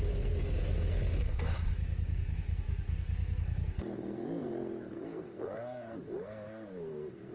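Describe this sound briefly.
Adventure motorcycle running under way, its engine and road noise loud and steady.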